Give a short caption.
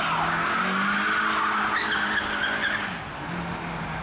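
Car engine revving hard.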